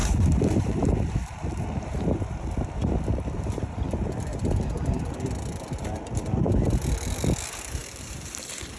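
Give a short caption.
Wind buffeting the microphone in gusts during a snowstorm, over the mechanical clicking of a fishing reel being cranked as a hooked fish is reeled in.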